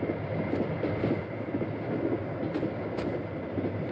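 Steady rumble and rattle of a moving train heard from inside a compartment, with a few faint clicks.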